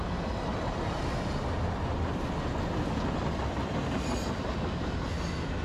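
Loaded flatcars of a long CSX freight train rolling past close by: the steady rumble and clatter of steel wheels on the rails.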